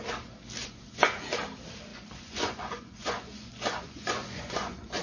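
Kitchen knife chopping mustard greens and green onions on a wooden cutting board, the blade knocking against the board at an uneven pace of about two strokes a second.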